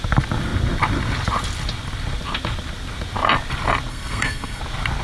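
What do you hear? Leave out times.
A towel rubbing and squeezing a wet standard poodle puppy's curly coat, with scattered knocks.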